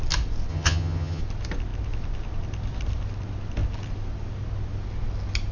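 Fingers picking at the small plastic tabs and parts inside an opened netbook, giving a scatter of small, irregular clicks and taps.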